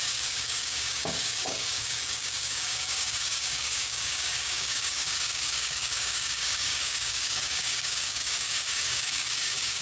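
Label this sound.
frying meat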